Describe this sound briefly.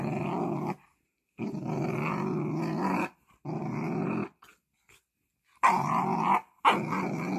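A Korean Jindo dog growling over and over with its head pushed into a blanket.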